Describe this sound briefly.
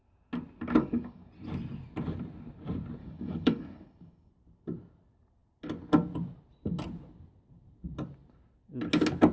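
Metal tools and sockets clattering as someone rummages through a toolbox drawer: several short bursts of clinks and knocks.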